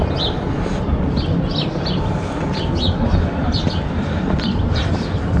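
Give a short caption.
Small birds chirping, short high calls scattered throughout, several in quick pairs, over steady low background noise.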